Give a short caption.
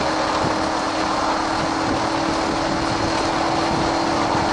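VDL SB120 Wright Cadet single-decker bus heard from on board while under way. The drivetrain runs steadily with a whine whose pitch creeps slowly upward, over road noise.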